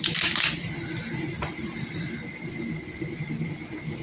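A knife scrapes through a peeled carrot in one short, sharp burst about half a second in, cutting out its tough core. A single faint click follows, over a low background hum.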